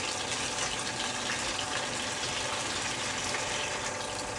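Pieces of fish frying in shallow oil in a non-stick pan: a faint, steady sizzle with fine crackling, and one small click near the end.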